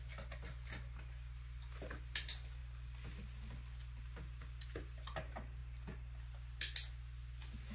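Handheld training clicker clicked twice, each a sharp double click of press and release, about two seconds in and again about six and a half seconds in, marking the dog's correct response. Faint small taps and rustles come in between.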